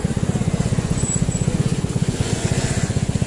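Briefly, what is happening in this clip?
Small motor scooter engine running at low speed close by, a steady rapid pulsing of single-cylinder firing strokes.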